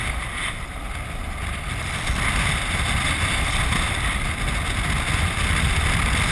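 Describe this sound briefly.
Wind rushing over a frame-mounted action camera and a low rumble as a land yacht sails across a hard dry lake bed.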